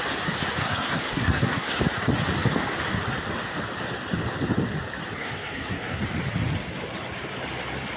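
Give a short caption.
A car wading through floodwater: continuous rushing and splashing of water pushed aside by its wheels and body, with wind buffeting the microphone in irregular gusts.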